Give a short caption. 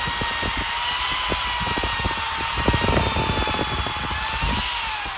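Electric drill boring out the old wooden handle wedged in an axe head's eye. Its motor whine wavers in pitch as the bit bites into the wood, with knocking from the bit underneath.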